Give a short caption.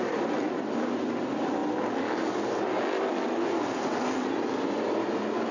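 A pack of BriSCA F1 stock cars racing on a shale oval, many engines running at once with their notes rising and falling.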